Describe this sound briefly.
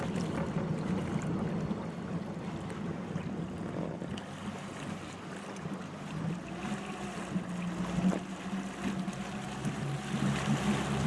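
Motorboat engine running at low speed under a wash of water and wind noise.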